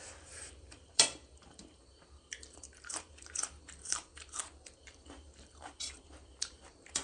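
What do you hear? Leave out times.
Close-up mouth sounds of eating instant noodles: chewing and sucking in strands, with sharp clicks now and then as the steel fork taps the metal plate.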